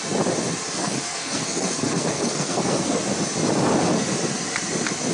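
Jet turbine running by the parked business jet: a steady high whine over a loud rushing noise that swells briefly about four seconds in.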